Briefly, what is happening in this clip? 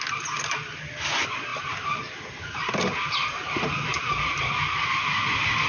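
Steel ring spanner and feeler gauge clicking against the rocker arms and adjusting screws of a Mitsubishi 4G13 valve train while the valve clearance is set.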